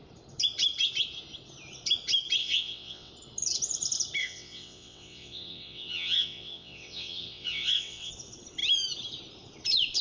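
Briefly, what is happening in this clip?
House finches singing: a steady run of high, warbled, twittering phrases, one after another with short gaps.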